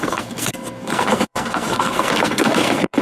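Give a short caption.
Foil trading-card packs and a cardboard hobby box being handled: irregular rustling and crinkling.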